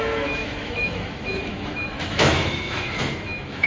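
Busy cafeteria serving-line noise: a short high beep repeating about twice a second over background chatter, and a loud clatter of metal or crockery about two and a half seconds in.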